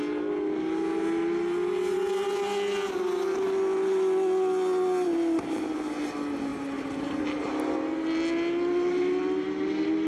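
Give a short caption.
J-GP2 class racing motorcycle engines at high revs, passing one after another. The engine note slides up and down.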